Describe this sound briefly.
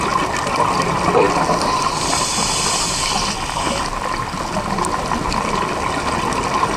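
Scuba diver breathing underwater through a regulator.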